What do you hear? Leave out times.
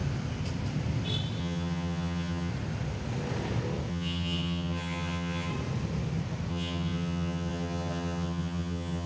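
Steady low rumble of road traffic. Several short high-pitched sounds break in over it.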